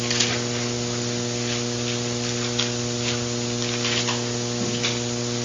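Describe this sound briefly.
Steady electrical mains hum from the church sound system, with a few faint rustles and taps scattered through it as pages are handled at the pulpit.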